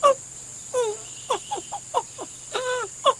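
Baby monkey calling from up in a tree: a quick, irregular run of short squeaky chirps, many falling in pitch, with one longer held call about two and a half seconds in.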